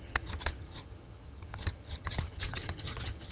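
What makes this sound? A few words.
clicks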